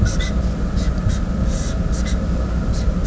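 Dry-erase marker drawing on a whiteboard: a quick series of short scratchy strokes, with a couple of faint squeaks, as small arrows are drawn.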